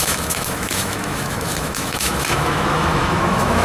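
A few short sharp taps, the last three evenly spaced about a quarter second apart: fists striking open palms in a game of rock-paper-scissors.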